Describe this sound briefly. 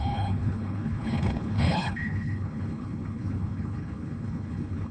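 Low engine drone as the boat comes off its trailer.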